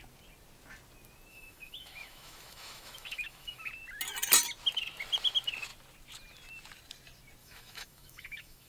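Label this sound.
knife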